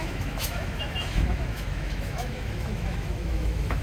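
Busy street ambience: indistinct chatter of people close by over a steady low noise of road traffic.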